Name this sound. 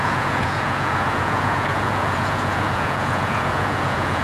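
car engine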